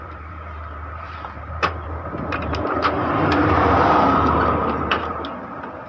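Motor-vehicle engine noise swelling to a peak about four seconds in and then fading, as a vehicle passes, over a steady low hum. A few sharp clicks of the printer's plastic cover being handled.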